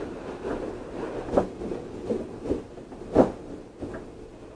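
Scattered soft knocks and thumps inside a stopped train car, the loudest a little over three seconds in, with no motor or rolling noise.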